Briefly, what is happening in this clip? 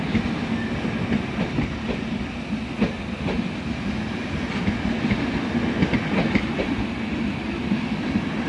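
Passenger coaches of a locomotive-hauled train rolling past close by: a steady rumble of wheels on the rails.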